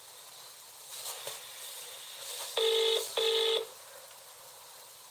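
Telephone ringback tone from a mobile phone's loudspeaker while it calls the Avire Memcom lift alarm: one double "ring-ring" about three seconds in, two short equal beeps close together, which shows the line is ringing and has not yet been answered.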